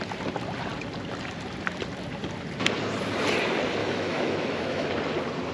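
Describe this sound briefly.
Choppy lake water lapping against a small fishing boat, with wind on the microphone.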